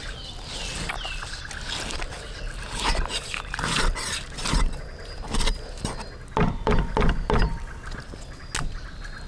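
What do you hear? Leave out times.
Food-preparation sounds: liquid trickling and sloshing, with scattered clicks and knocks from utensils.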